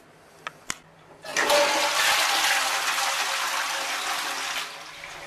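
A toilet flushing: two short clicks about half a second in, then a rush of water that swells quickly and slowly dies away.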